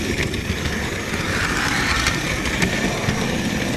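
Model train running along its track, heard from on board: a steady rumble of wheels and motor with a few sharp clicks as the wheels cross rail joints.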